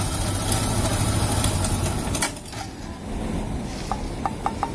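A motorcycle engine running steadily, then switched off nearly two and a half seconds in. Near the end comes a quick run of short, evenly spaced high beeps.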